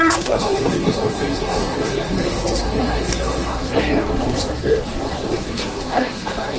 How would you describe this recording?
fleemarket Arkonaplatz, 8.6.2008, 13:30: young man is going to try & buy an old trumpet.